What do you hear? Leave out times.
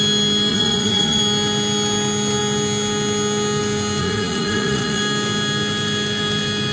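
CNC 3018 Pro's Y-axis stepper motor whining as it jogs the table 100 mm along its lead screw.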